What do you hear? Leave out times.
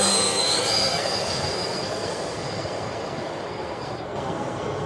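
High-pitched whine of an electric ducted fan jet: a Freewing T-33 Shooting Star RC model flying past.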